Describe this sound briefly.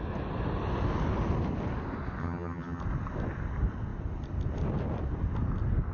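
Boeing 777-300ER's two GE90-115B turbofans at takeoff power during the takeoff roll. The roar is deep and steady, with scattered crackles. Wind buffets the microphone.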